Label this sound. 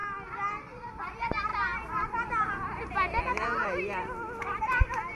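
children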